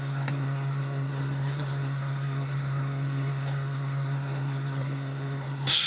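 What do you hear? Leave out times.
Welding machine humming steadily, with three short bursts of hissing arc noise as tack welds join a steel cylinder to the square-tube die.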